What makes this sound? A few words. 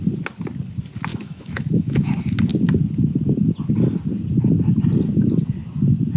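digging tool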